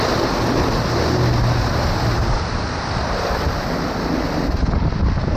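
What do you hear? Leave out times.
Colorado River whitewater rushing and splashing around a raft running a rapid, with wind buffeting the microphone.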